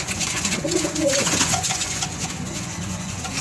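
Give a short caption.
Domestic pigeons cooing again and again, short low arching calls that overlap and come in runs throughout.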